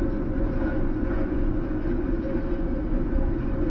sounds below the street in an old drain tunnel. recorded during a sound workshop organized by the Museum Sztuki of Lodz